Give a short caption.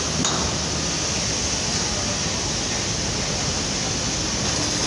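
Construction-site noise.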